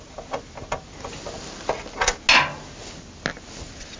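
Small scattered clicks and ticks of a Phillips screwdriver working out the screws that hold a washer's wire-harness bracket, with a sharper click about two and a half seconds in.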